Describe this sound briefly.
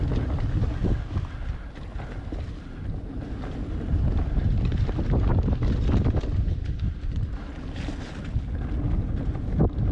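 Mountain bike riding down a rough dirt trail: wind buffeting the rider-mounted camera's microphone over the rumble of knobby tyres on dirt, with frequent clicks and rattles from the bike over bumps.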